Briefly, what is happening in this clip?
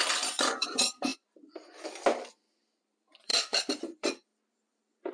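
Dishes and metal utensils clattering and knocking together in two rattling spells.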